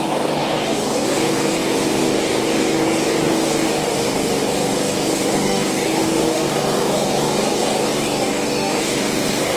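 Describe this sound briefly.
Wood-Mizer LX55 band sawmill running: its gasoline engine runs steadily while the band blade cuts lengthwise through a log. The engine hum shifts abruptly in pitch a few times.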